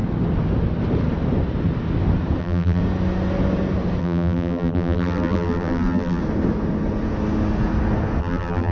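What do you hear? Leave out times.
Motor scooter engine running steadily while riding.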